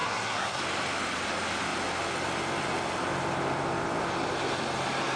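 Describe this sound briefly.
Engine of a wheeled grapple log loader running steadily while it handles wood.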